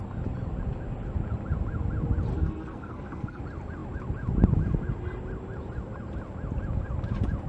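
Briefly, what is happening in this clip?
An emergency-vehicle siren yelping.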